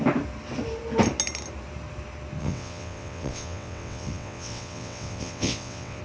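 Scattered clinks and knocks of dishes and utensils being handled, with a sharp, ringing clink about a second in. A faint steady hum runs underneath.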